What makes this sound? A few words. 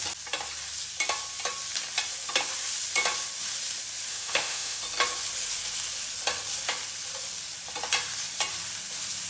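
stirring pan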